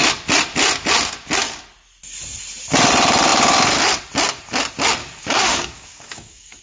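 Pneumatic wrench with a 19 mm flex socket loosening the brake caliper bolts. It runs in short trigger bursts about three times a second, then in one longer steady run around the middle, then a few more bursts before it trails off.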